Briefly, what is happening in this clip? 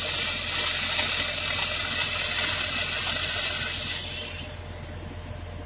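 Truck-mounted crane working a fallen tree trunk, its engine running steadily under a loud hiss.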